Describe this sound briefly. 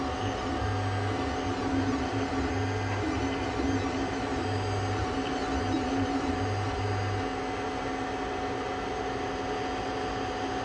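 A 3D printer humming steadily, with a few fixed whining tones.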